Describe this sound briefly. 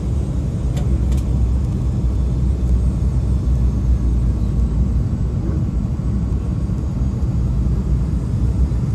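Steady low rumble of airliner cabin noise during the descent: engine and airflow noise heard from inside the cabin.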